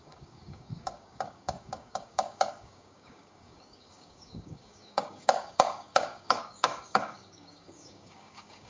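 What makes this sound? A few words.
hammer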